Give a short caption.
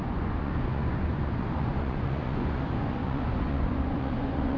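Steady road traffic from a busy road and the elevated expressway over it: a continuous low rumble of passing cars and trucks that never lets up.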